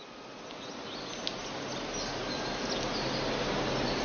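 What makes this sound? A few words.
forest ambience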